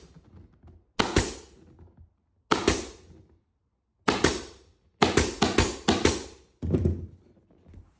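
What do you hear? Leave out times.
Air-powered upholstery staple gun firing staples into a motorcycle seat base.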